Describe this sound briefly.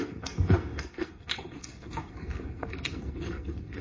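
Close-miked eating sounds: people biting and chewing food, heard as an irregular run of short, sharp clicks and crunches.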